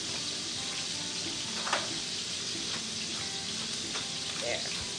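Chicken thigh fillets sizzling steadily as they sear skin side down in butter and olive oil in a hot enamelled cast-iron pan, crisping the skin. A couple of short sharp pops stand out, about two seconds in and again near the end.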